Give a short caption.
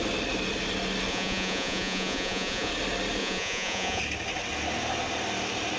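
A Harbor Freight reciprocating saw runs steadily as it cuts through a Ford Crown Victoria's steel exhaust pipe at the rear catalytic converters.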